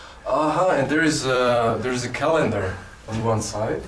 Maribor, Kibla - things on walls
Maribor, Slovenia, 18 November, 17:59